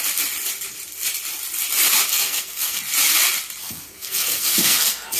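Clear plastic film wrapping crinkling and rustling in several separate bursts as it is handled and pulled off a large flat panel.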